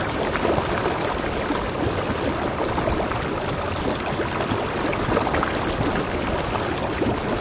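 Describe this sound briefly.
Mountain stream cascading between boulders into a rock pool: a steady rush and splash of water.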